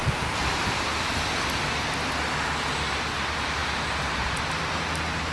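Steady hiss of heavy wet snowfall on the trees and ground, with the low steady hum of road traffic coming in about one and a half seconds in and growing stronger near the end.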